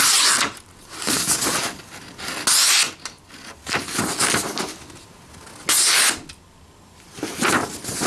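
Four short slicing strokes of a D2-steel folding knife blade through a sheet of printer paper, each about half a second long and roughly three seconds apart, with quieter paper rustling between them. This is the out-of-the-box sharpness test: the edge is slightly thick but slices the paper without trouble.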